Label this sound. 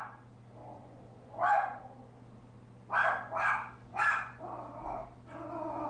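dog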